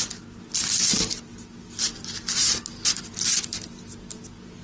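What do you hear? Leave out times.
Baking paper crinkling and rustling in short, irregular bursts as a hand moves and presses baked buns on a lined tray.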